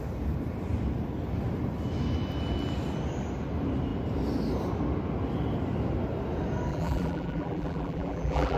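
Steady low rumble of an unseen subway train running through the tunnel, with faint high squeals now and then and a sudden rush of noise near the end.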